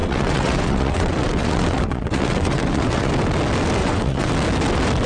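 Heavy wind noise on the microphone of a moving motorcycle, steady and loud, with the bike's engine and road noise underneath.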